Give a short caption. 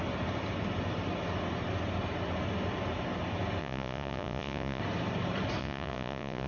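Heavy diesel engines running steadily at low revs.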